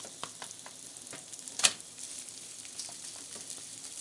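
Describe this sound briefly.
Pancakes and bacon frying with a steady sizzle in a nonstick pan.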